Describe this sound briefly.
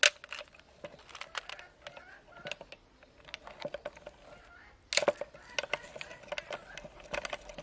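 Hard lollipop candy cracking and crunching in a cast-iron meat grinder.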